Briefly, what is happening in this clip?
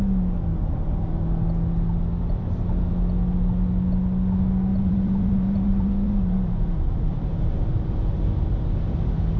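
In-cabin sound of the Renault Austral's 1.3-litre turbocharged four-cylinder mild-hybrid petrol engine at full acceleration from standstill to about 165 km/h through its CVT automatic. A steady engine drone climbs and drops back in pitch several times, like stepped gear changes, over a heavy rumble of road and wind noise.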